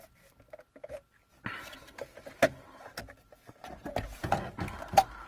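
Irregular clicks and knocks with stretches of plastic scraping as a car's factory double-DIN radio unit is worked loose and pulled out of the dashboard.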